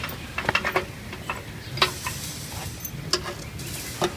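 Irregular light clicks and taps of a hinged sheet-metal cover and its latch being handled on a small harvester's painted steel housing, a few scattered knocks with a quick cluster about half a second in.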